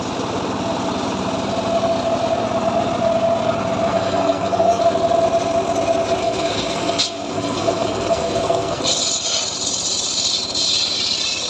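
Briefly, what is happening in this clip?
Homemade circular sawmill running, its large blade ripping lengthwise through a log.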